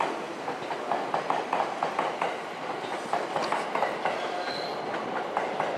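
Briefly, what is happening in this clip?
JR East E657 series electric train departing, its cars rolling past with the wheels clacking over the rail joints in repeated groups of sharp clicks over a steady running noise.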